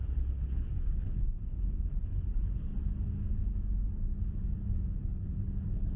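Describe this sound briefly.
Steady low rumble of road vehicles running, heaviest in the bass.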